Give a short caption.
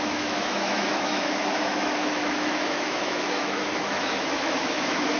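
Single-disc rotary scrubber running steadily, its brush scrubbing shampoo foam into a rug. A motor hum fades in and out over the steady whir.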